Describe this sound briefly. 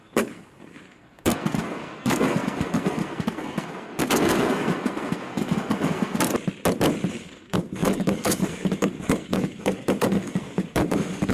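Rifle fire from many M4-style 5.56 mm carbines along a range firing line.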